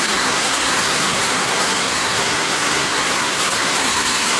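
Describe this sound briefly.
Steady rain falling: an even hiss with faint, scattered drop ticks.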